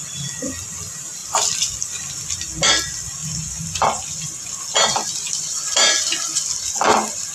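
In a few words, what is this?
cooking pot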